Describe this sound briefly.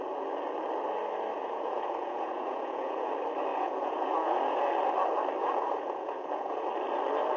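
Demolition derby car's engine running with clatter and rattling, heard from inside the car and sounding thin, with no deep bass.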